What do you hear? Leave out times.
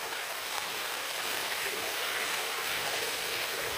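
Shallow stream running over rocks.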